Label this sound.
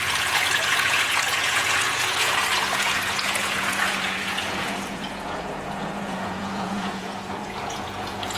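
washing machine drain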